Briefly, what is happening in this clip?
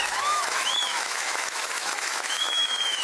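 Studio audience applauding and cheering, with high cries gliding up and down over the clapping.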